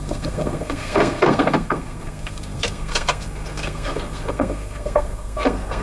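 Irregular light knocks and clinks of objects being handled and set down, loudest in a cluster about one and a half seconds in, over a low steady hum.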